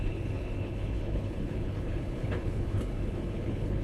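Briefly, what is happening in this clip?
Snack-frying line machinery running, its stainless steel chain conveyor among it: a steady low rumble with a few light knocks.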